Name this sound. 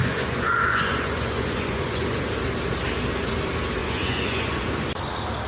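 insect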